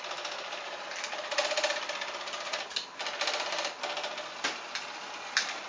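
Small electric propeller motor of a homemade RC boat running in short stop-start bursts as it is driven, with a rapid buzzing rattle. A few sharp clicks come in the second half.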